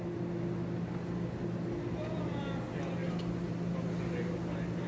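Steady low hum of a stationary TEMU2000 Puyuma tilting electric train standing at the platform, with faint voices in the background.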